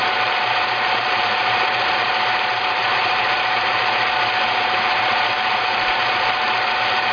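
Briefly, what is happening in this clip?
Froth Au Lait automatic milk frother running: its motor spins the whisk with a steady mechanical whir and a constant high hum that does not change.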